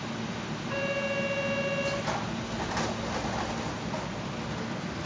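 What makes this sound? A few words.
train doors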